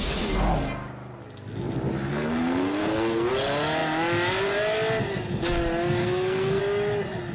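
Car engine accelerating hard through the gears: its pitch climbs steadily, drops at a gear change about five seconds in, climbs again and drops at another shift near the end.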